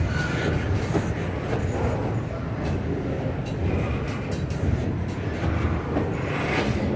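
Double-stack intermodal freight train rolling past: the steel wheels of the loaded well cars make a steady low rumble on the rails, with light clicks as they pass over the track. A brief faint high squeal comes about half a second in.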